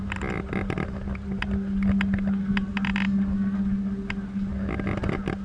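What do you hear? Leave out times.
A steady motor hum, one unchanging pitch, with a low rumble beneath and patches of crowd noise coming and going.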